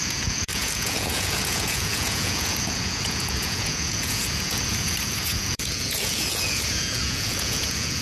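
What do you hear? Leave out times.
A steady, high-pitched insect drone with a faint regular pulse, over a low rumble.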